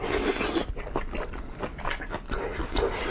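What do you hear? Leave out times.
Close-miked ASMR eating sounds: biting and chewing octopus tentacles and rice-stuffed squid, with a dense run of mouth clicks.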